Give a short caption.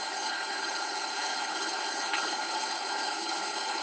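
Spindle of a home-built CNC router milling a pocket in white-faced chipboard, with a vacuum cleaner nozzle sucking up the chips beside the cutter. A steady whine with several high tones.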